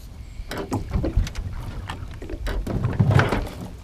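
Knocks and clatter of a pole and rope being handled on a boat's bow as the pole is pushed into the water, louder about three seconds in, over a low wind rumble on the microphone.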